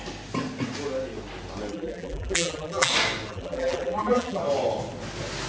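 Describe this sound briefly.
Indistinct voices murmuring in a room.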